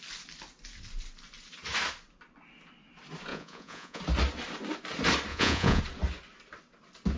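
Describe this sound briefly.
A boxed set of glass storage bowls and its packaging being handled: an irregular series of knocks, clunks and rustles as the pieces are taken out and looked over for breakage.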